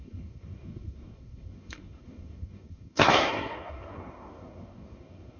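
A single shot from a Smith & Wesson M&P Shield 9mm pistol firing 115-grain ammunition, about three seconds in, with an echo that fades over about a second. A few faint clicks come before it.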